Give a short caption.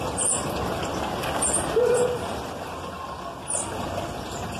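Small birds chirping in short, high calls throughout.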